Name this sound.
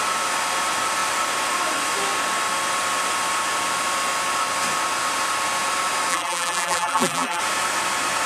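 Tesla coil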